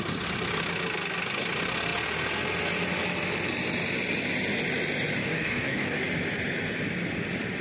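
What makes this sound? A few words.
diesel engine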